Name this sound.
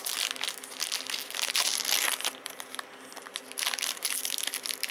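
foil wrapper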